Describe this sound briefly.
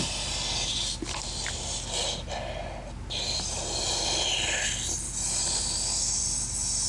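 Water splashing and swishing in a small plastic toy bathtub as hands rinse and rub a doll's wet hair, with an uneven hiss that rises and falls and a few small knocks.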